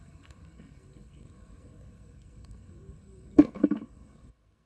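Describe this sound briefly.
A hand splashing and groping in shallow muddy water while searching for snails.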